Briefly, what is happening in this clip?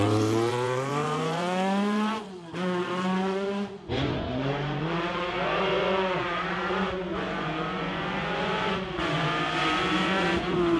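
Lancia Stratos HF Group 4 rally car's 2.4-litre Ferrari Dino V6 at full throttle, revving up through the gears with the pitch falling back on each shift. Several separate runs are cut together, with the engine note restarting at each cut.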